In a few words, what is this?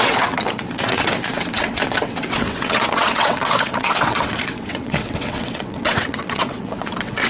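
plastic packaging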